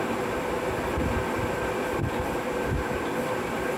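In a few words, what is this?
drone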